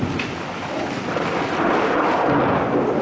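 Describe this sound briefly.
Thunderstorm noise: a dense rush with low rumbling, from the storm cell around a funnel cloud.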